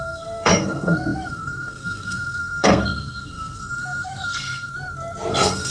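A wooden spoon knocks twice on the rim of a metal pot of rice, then scrapes and clatters in the pot near the end. Under it runs a faint, steady high whistle from the enamel kettle heating on the wood cookstove.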